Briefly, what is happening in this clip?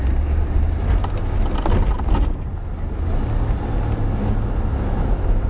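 1983 Buick LeSabre driving on city streets, heard from inside the cabin: a steady low engine and road rumble, with the engine pitch rising and falling a little as the car speeds up and slows.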